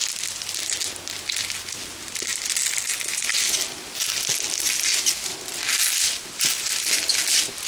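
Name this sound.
rubbing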